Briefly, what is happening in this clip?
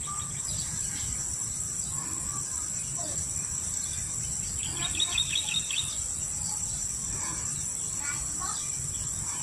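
Steady high insect drone of crickets or cicadas in a crop field.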